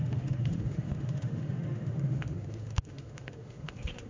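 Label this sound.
scuba bubbles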